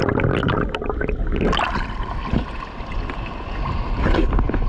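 Seawater sloshing and gurgling around a half-submerged action camera as it dips under the surface and back out, with knocks of water against the housing. It is louder about four seconds in.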